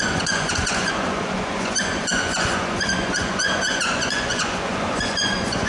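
Dry-erase marker writing on a whiteboard: quiet, short, high squeaks in quick clusters, one per stroke, with brief pauses between words.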